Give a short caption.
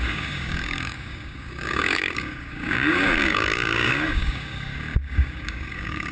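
Dirt bike engine ridden on a rough trail, its note rising and falling as the throttle opens and closes.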